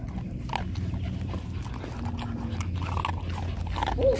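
A dog eating dry kibble from a stainless steel bowl: chewing and crunching, with scattered sharp clicks that come thickest and loudest near the end.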